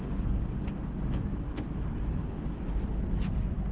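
A heavy vehicle's engine idling steadily with a low rumble, with a few faint light clicks over it.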